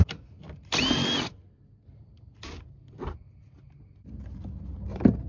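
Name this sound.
ATV engine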